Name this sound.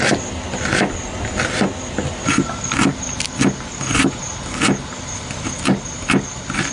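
knocking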